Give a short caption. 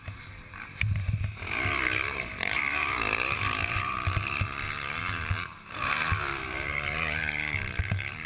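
Dirt bike engine revving up and down under hard acceleration, its pitch repeatedly climbing and falling.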